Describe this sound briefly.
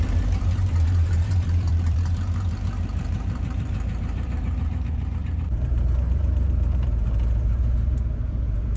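1979 Chevrolet C10 pickup's engine starting through a newly fitted exhaust with bullet mufflers: a few short knocks.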